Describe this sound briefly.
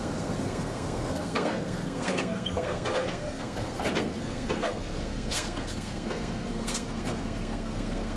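Class 03 diesel shunter D2112 running steadily as it works along the track.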